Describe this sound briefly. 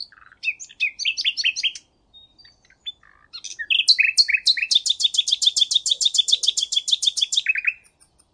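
Common nightingale singing: three long, loud phrases of fast repeated notes, with shorter notes and pauses between them.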